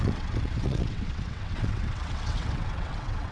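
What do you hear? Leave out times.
1978 Ford 2600's 2.6-litre three-cylinder diesel engine idling steadily.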